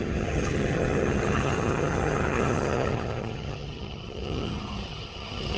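Off-road 4x4's engine working hard under load on a muddy hill climb, with a loud rush of noise over the first half. Near the end the engine revs up and falls back twice.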